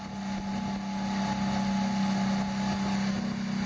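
Outboard motor running at a steady speed, a constant drone, with the wake rushing beneath it. The sound fades in at the start.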